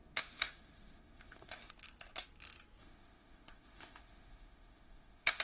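Leica M3 focal-plane shutter fired twice: each release is a pair of sharp clicks about a fifth of a second apart as the curtains open and close. In between, about one and a half seconds in, comes a short run of lighter clicks from the single-stroke advance lever being wound to re-cock it.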